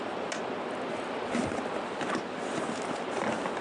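Plastic golf discs being handled and swapped in and out of a disc golf bag: a few short, soft clicks and knocks, the sharpest about two seconds in, over a steady outdoor background hiss.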